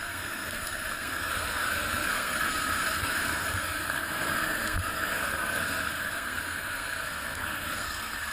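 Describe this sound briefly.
Snowboard sliding and carving through snow at speed: a steady hiss and scrape that swells and fades with the turns, with wind on the microphone.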